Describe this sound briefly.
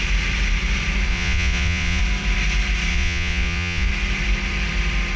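Snowmobile engine idling.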